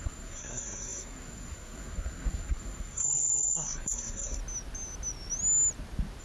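Very high, thin hazel grouse whistle: a faint long note, then a loud long whistle about three seconds in, followed by a run of short falling notes and a final rising note held briefly.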